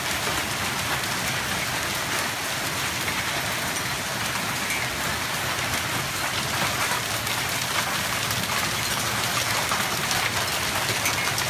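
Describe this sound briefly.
Heavy rain and hail pelting down steadily on a swimming pool and timber deck, a dense, even hiss of splashing.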